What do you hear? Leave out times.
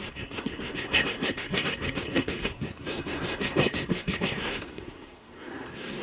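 Fine needle file rasping on a small brass slip-eccentric cam clamped in a bench vice, in quick short strokes, cleaning up the edges of a hacksawn opening.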